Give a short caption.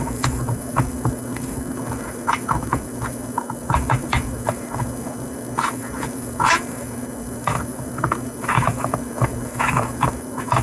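Irregular small clicks and taps of fingers handling plastic connectors and parts on a scooter battery pack's circuit board, over a faint steady hum.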